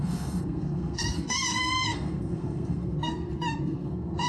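A dog's rubber squeaky toy squeaking as the dog mouths and bites it. A quick run of loud squeaks comes about a second in, then short single squeaks every half second or so.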